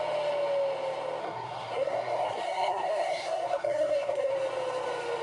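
Model railroad layout running: a whine rises and falls in pitch twice over a steady rumble and hum.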